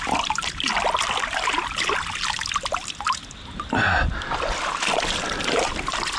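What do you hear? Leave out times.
Shallow creek water trickling and splashing around hands working in it.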